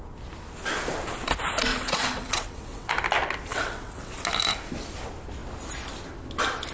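Short, sharp metallic clicks and clinks, several spread over the seconds, the loudest about two and a half seconds in, over a steady outdoor hiss.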